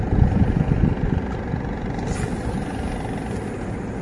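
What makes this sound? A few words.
fishing reel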